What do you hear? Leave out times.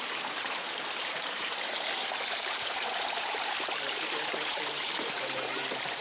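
Water running steadily down the open stone channels in the handrails of the Alhambra's Water Stairway, a continuous rushing trickle.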